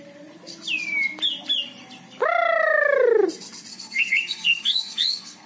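White-rumped shama (murai batu) singing in a cage: sliding whistles and quick high trills, with one loud, long call falling in pitch about halfway through.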